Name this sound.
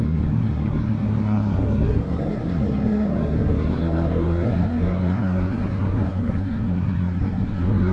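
motorcycle engine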